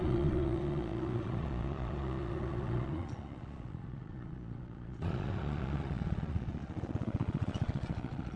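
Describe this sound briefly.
Kubota M6040 tractor's diesel engine running under load as it pulls a loaded trailer through mud.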